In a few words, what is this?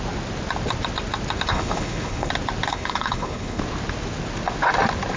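switch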